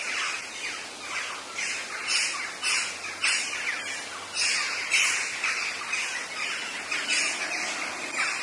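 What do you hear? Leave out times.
Many birds chirping and calling at once: a steady, dense chatter of short calls with no pause.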